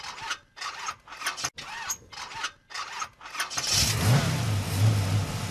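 Car engine cranked in a string of short bursts, catching about four seconds in with a quick rev, then running at a steady idle.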